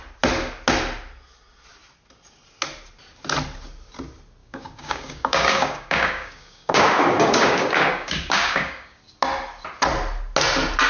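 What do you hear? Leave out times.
Hand tools notching a round log: many sharp taps and chops of steel biting into the wood, broken by a few longer scraping stretches as the chips are pared out.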